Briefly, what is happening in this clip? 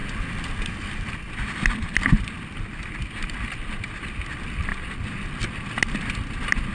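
Mountain bike rolling fast down a dirt forest trail: a steady rush of tyre and wind noise, broken now and then by sharp clacks as the bike jolts over bumps.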